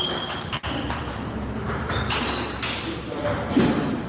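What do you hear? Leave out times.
Table tennis rally: the plastic ball clicking and pinging off the bats and the table, a string of sharp knocks at irregular intervals.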